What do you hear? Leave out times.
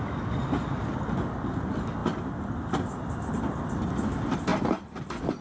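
Tatra T3-family trams rolling past on street track.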